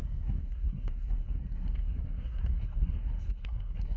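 Steady low rumble of wind buffeting the microphone and road vibration from a moving electric Power Racing Series car, with a few light clicks and rattles.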